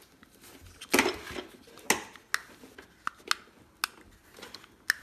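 Irregular sharp plastic clicks and knocks, about eight spread over several seconds, from a plastic toy wristband being handled and worked until it switches on.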